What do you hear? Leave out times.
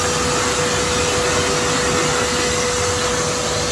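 Dog-wash station blow dryer forcing air through a ribbed hose into a wet dog's coat: a steady rush of air with a constant tone running under it.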